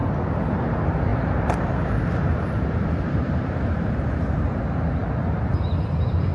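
Steady hum of city road traffic from a wide multi-lane avenue, with a single sharp click about one and a half seconds in.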